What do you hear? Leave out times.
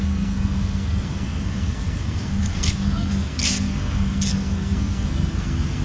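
Open-air ambience dominated by a low rumble.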